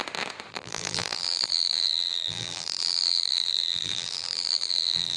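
Pyro Demon 'Demons Fury' fireworks cake firing. Dense crackling from gold crackle stars dies away about a second in. Then come four shots in a row, each a dull launch thump followed by a loud whistle that falls in pitch and lasts about a second and a half.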